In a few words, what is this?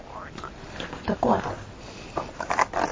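whisper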